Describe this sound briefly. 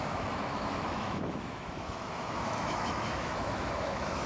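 Motorway traffic noise from a convoy of heavy trucks and cars passing below, a steady rush of engines and tyres.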